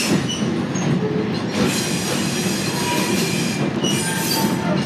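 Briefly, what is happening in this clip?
Train wheels heard from aboard a slow-moving caboose hop train: a steady low rolling rumble on the rails.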